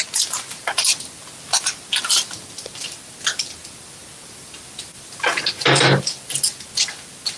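Crinkling and rustling of a small bag of peanuts being handled and offered to a parrot: scattered short crinkles and clicks, with a louder burst of rustling about five and a half seconds in.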